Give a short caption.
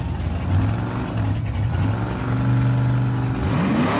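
Engines of two lifted mega trucks revving hard under load in a truck tug of war, the pitch rising and falling.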